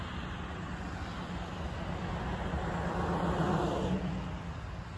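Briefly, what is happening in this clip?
Steady multi-lane highway traffic, with tyres and engines of passing cars.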